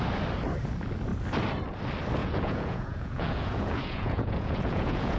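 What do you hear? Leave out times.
Wind buffeting a helmet camera's microphone during a fast ski run, a constant deep rumble.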